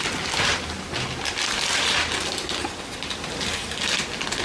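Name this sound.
plastic bag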